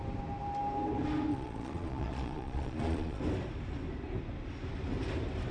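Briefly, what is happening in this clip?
Hong Kong double-deck tram running, heard from inside the driver's cab: a steady low rumble of the wheels on the street rails with scattered clicks over joints and points.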